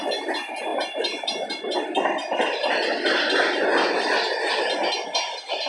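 Freight cars rolling past on steel wheels with a steady rumble and rattle. A railroad grade-crossing bell rings in a rapid, even rhythm over it.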